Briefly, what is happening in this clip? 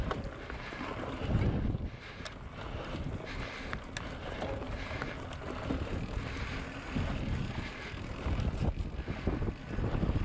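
Wind buffeting the microphone during a bike ride, with a surging low rumble and a few scattered clicks and rattles.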